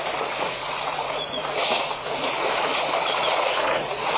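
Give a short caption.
A herd of African elephants jostling and drinking at a muddy waterhole: shuffling, splashing and scattered knocks that swell and fade in waves.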